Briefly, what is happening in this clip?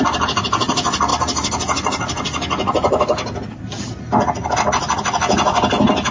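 A round scratcher coin scraping the latex coating off a lottery scratch-off ticket in quick back-and-forth strokes.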